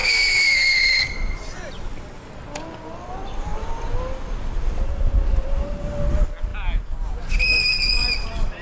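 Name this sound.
wind noise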